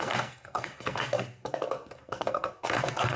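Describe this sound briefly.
Yongjun Mini Jumbo plastic sport-stacking cups being rapidly upstacked and downstacked, a fast run of light plastic clacks and taps as the cups are set down, lifted and slid together.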